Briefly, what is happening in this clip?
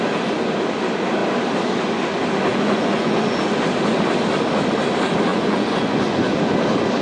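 Coal hopper cars of a freight train rolling past on curving track: a steady, continuous noise of steel wheels running on rail, with wheel clicks over the joints.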